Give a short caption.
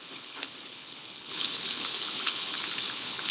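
Breaded chicken cutlets shallow-frying in hot oil: a faint sizzle with scattered crackles and pops.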